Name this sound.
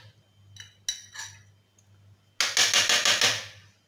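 spoon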